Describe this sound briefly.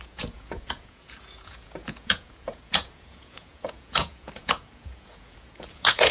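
Slime being squeezed and kneaded by hand.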